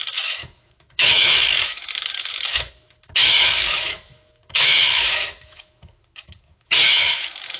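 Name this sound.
angle grinder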